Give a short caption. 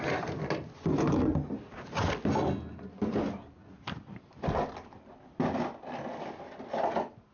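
Wooden 2x4 framing around a bathtub being pushed and knocked into line: irregular wooden knocks, scrapes and rubbing.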